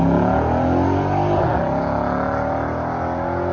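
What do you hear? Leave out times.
Jeep Grand Cherokee SRT8's HEMI V8 at full throttle on a drag-strip run. The engine note climbs through the gears and grows fainter as the SUV pulls away down the track.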